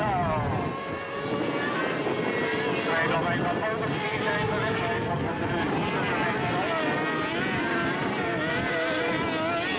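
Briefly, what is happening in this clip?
Several junior autocross buggies racing on a dirt track, their engines revving up and down in pitch as they accelerate and back off.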